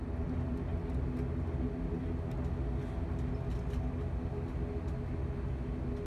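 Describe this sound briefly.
Cabin noise of an ATR 72-600's Pratt & Whitney PW127 turboprop engine and propeller turning at low power as the aircraft rolls on the ground after landing: a steady low drone with a steady hum over it.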